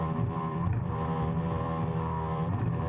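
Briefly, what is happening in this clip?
Racing powerboat's engine running hard at high revs, heard from on board over the rush of wind and water.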